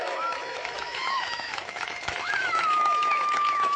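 A small crowd clapping, with cheering voices calling out over the applause and one long, high, held cheer through the second half.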